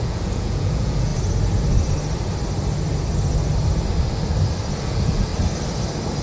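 Boeing 787-8 with Rolls-Royce Trent 1000 engines taxiing slowly at idle: a steady low rumble with a faint high-pitched whine, and wind buffeting the microphone.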